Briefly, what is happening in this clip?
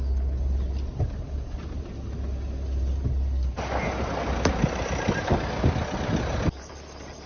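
Mahindra Thar SUV driving over a rough track: a steady low engine and road rumble.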